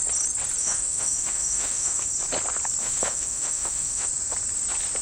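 Insects in the meadow grass trilling steadily at a high pitch, with a walker's footsteps on the grassy dirt path.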